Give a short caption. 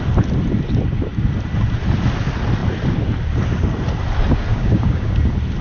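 Wind buffeting the microphone on a boat at sea, with rough waves washing against the hull in a steady, gusting rumble.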